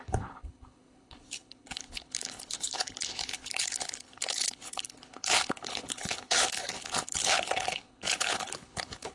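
Hands tearing open a Panini Excalibur basketball card pack and crinkling its wrapper. The rustling and ripping comes in irregular bursts for several seconds and dies away near the end.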